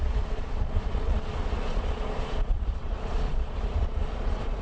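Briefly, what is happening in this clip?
Tractor engine running steadily as it tows a heavy disc harrow through a field.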